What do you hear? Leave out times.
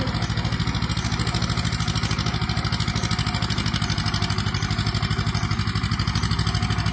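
Tractor diesel engine running steadily as it puddles a flooded rice field, growing slightly louder as it draws nearer.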